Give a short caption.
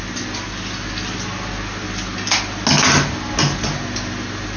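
Light clicks and knocks of flower stems and tools being handled while eucalyptus stems are worked into a flower arrangement.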